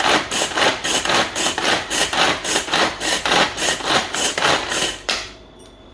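Hand-pulled string mini chopper spinning its blades through green chillies, worked with quick repeated pulls, about three rasping whirs a second. The pulling stops about five seconds in, followed by a couple of sharp clicks near the end.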